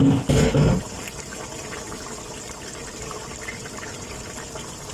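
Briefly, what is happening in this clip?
Tomato-based chicken afritada sauce simmering in a frying pan on a gas burner: a steady low bubbling hiss as the sauce thickens and reduces. A few short knocks break through it.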